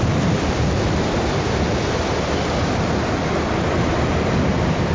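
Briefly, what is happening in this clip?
Ocean surf breaking and washing up onto a sand beach in a continuous rush of noise.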